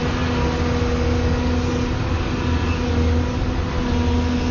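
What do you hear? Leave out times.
Komatsu excavator's diesel engine running steadily under hydraulic load: a low drone with a humming tone whose pitch shifts slightly now and then.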